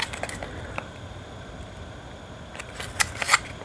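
Small cardboard bulb box handled in the fingers: faint scrapes and clicks of the card early on, then a quick cluster of sharper scrapes and clicks about three seconds in.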